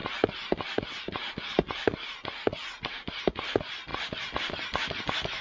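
Small hand air pump being worked in quick strokes to inflate an inflatable PVC kayak. It gives rapid clicks, about four a second, over a steady rush of air.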